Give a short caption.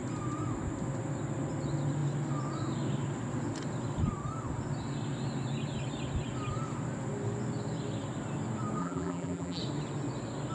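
Birds calling outdoors.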